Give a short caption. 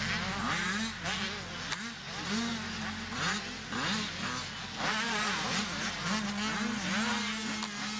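Several motocross bike engines revving and running at once, their pitch constantly rising and falling as the bikes race on the track.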